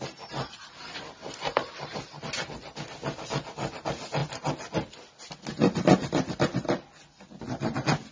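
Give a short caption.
A blade sawing through the wall of a plastic jerrycan in fast, rasping back-and-forth strokes.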